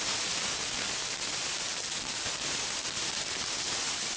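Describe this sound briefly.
Tent fabric rustling and crinkling as it is unpacked and spread out over gravel, with many scattered crackles and clicks over a steady high hiss.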